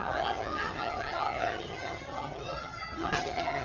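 Several young players' voices shouting and calling to each other at once during a youth football match, with a sharp knock about three seconds in.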